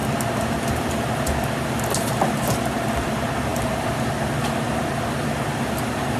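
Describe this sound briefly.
Scattered small clicks and taps of batteries and a plastic battery compartment being handled as batteries are worked into a toy. They sit over a steady room hum with a faint constant tone.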